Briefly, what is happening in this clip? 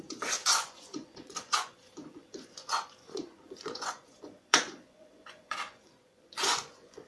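Fingers kneading and squeezing a thick, wet herbal henna paste in an iron bowl, in irregular wet squelches and squishes, about a dozen of them.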